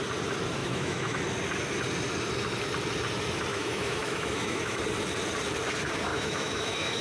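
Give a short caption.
Model diesel locomotive and passenger cars running around a track helix: a steady whir with recurring bursts of light clicking from the wheels on the rails.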